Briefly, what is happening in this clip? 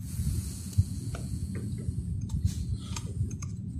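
Air hissing out of a motorcycle tyre's valve in spurts as it is deflated, with a metal tool clicking against the valve and rim. Wind rumbles on the microphone.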